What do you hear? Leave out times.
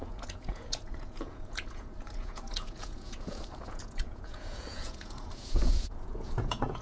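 Close-miked chewing and crunching as two people eat rice and mutton curry by hand.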